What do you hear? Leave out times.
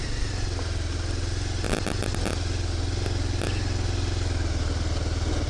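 Motorcycle engine running at low speed on a rough dirt road.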